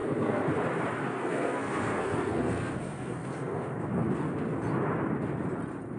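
Steady rushing noise of a YF-22 prototype jet fighter crashing onto the runway and skidding along it in flames, from a documentary soundtrack played through hall loudspeakers.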